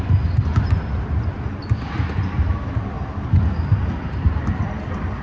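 Basketball bouncing on a hardwood gym floor: a string of irregular dull thuds.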